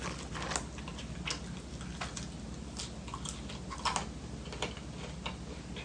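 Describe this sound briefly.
A person chewing and biting fries close to the microphone.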